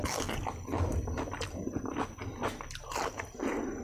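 A person chewing close to the microphone, with irregular crisp crunches from biting raw green chili and onion with a mouthful of rice. The sharpest crunches come about a third of a second in, at one second and just after three seconds.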